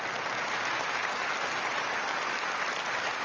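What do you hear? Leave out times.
A large audience applauding steadily and without a break: a standing ovation.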